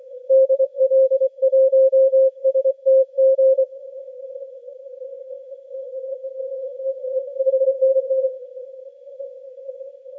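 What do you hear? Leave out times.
Morse code (CW) received on the 80-metre band through a Yaesu FTdx10 transceiver: one mid-pitched tone keyed in dots and dashes over a narrow band of filtered hiss.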